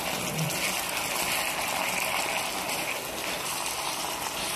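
Spicy stir-fried pork in red pepper sauce sizzling steadily in a wide frying pan over high heat, with chopsticks stirring it.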